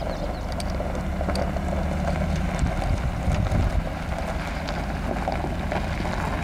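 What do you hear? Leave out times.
A 2015 Chevrolet Silverado pickup's V8 engine running steadily as the truck drives slowly across gravel, with tyres crunching on the stones.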